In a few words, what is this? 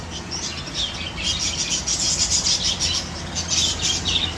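birds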